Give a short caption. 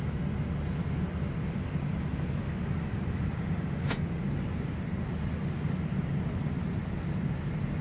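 Steady low rumble of a Boeing 787 Dreamliner's jet engines and airframe, heard inside the cabin as the airliner rolls along the runway.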